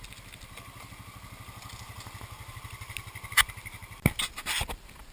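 ATV (quad bike) engine running at low speed with a steady low pulsing, with a few sharp knocks and rattles about three and a half to five seconds in, the loudest just past four seconds.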